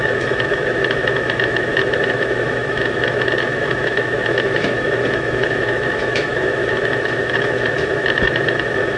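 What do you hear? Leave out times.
A steady hiss with a high whine, with scattered faint clacks of plastic DVD cases being handled.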